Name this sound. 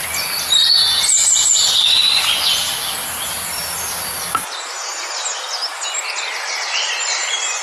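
birds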